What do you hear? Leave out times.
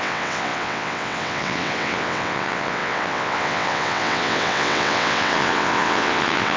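City street traffic: a steady rush of passing cars.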